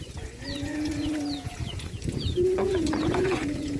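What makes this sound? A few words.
animal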